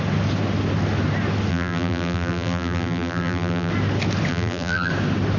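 Australian magpie giving short soft calls, a few faint ones and then a louder one near the end, with a quick run of sharp clicks just before it.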